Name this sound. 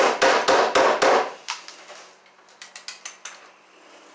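hammer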